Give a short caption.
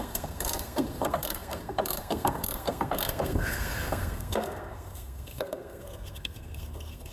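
Hand ratchet clicking in short runs as a bolt is backed out, with scattered clinks of metal tools against the engine.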